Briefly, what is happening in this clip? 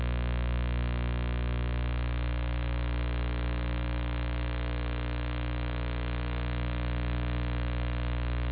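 Steady electrical hum with a buzz of many overtones, unchanging throughout.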